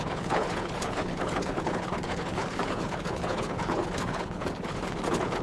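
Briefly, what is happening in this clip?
Rain falling on a car's windows and body, heard from inside the cabin: a dense run of small drop hits over an even hiss, with a steady low hum beneath.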